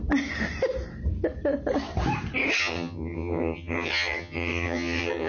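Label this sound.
dog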